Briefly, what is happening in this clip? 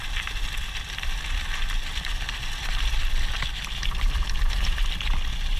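Mountain bike rolling fast down a loose gravel track: wind buffets the action camera's microphone in a steady low rumble, over the crunch of tyres on stones and small rattles from the bike.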